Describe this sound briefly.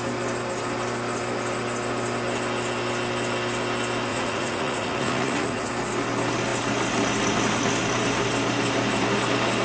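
Drill press motor running steadily while its bit cuts holes through 2-inch steel angle.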